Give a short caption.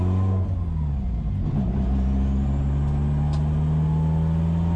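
Nissan SR20DET turbo four-cylinder accelerating hard through the gears, heard from inside the car.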